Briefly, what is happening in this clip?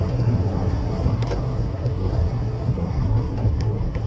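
Steady low rumble of wind buffeting and road vibration on a bicycle-mounted action camera's microphone while riding over city pavement, with a few sharp clicks and knocks scattered through it.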